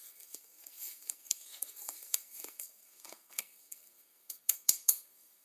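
Thin disposable gloves crinkling and rustling as they are pulled on and the gloved hands move, with many small clicks. Near the end come three sharp knocks as a small ceramic ramekin is handled and put down on the table.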